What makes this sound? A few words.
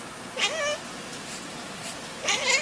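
cat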